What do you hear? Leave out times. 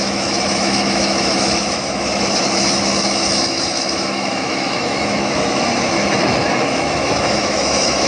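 Diesel engine of a wheeled Hitachi/John Deere excavator running steadily under load as it digs, with other excavators working alongside.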